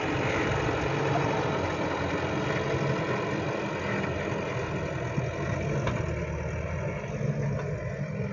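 Heavy diesel engine running steadily at an even pitch, the level easing slightly midway.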